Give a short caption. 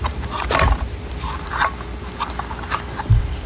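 Scattered light clicks and gritty scrapes.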